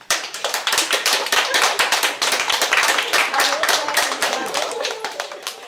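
A small group of people applauding, many quick overlapping claps with a few voices mixed in, thinning out near the end.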